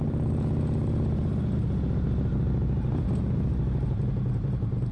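Harley-Davidson CVO Street Glide's air-cooled Twin Cam 110 V-twin running loud and steady at low revs, its firing pulses close to the microphone, as the bike rolls slowly.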